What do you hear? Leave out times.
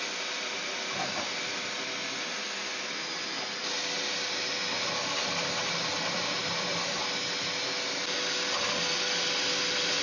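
Bambu Lab P1S 3D printer running a print, its fans and motors giving a steady whir with a constant hum tone.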